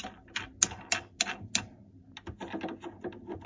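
White plastic mounting nut being spun by hand up the threaded metal shank of a faucet to clamp the faucet body against its rubber washer: a run of light, sharp clicks, about three a second, then a denser patch of quick clicks and rattling near the end.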